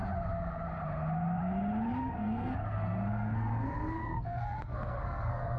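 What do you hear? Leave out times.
Nissan Skyline R32 drift car heard on board: the tyres squeal in a long wavering screech while the engine revs rise and fall through a drift.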